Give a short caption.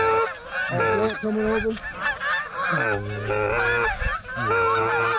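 Canada geese honking: many short honks, one after another.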